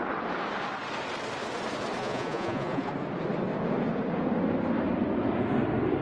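A formation of BAE Hawk T1 jet trainers with Adour turbofans passing overhead: a steady jet roar. Its high hiss is brightest about a second or two in, then eases as a deeper rumble builds.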